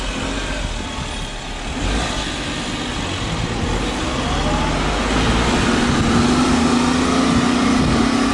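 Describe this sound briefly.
Road traffic passing close by: cars and a small truck driving past.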